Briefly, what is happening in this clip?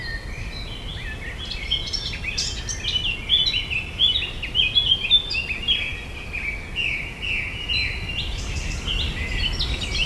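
Songbirds singing in a busy chorus of quick chirps and short, rapid note runs, over a faint low background rumble.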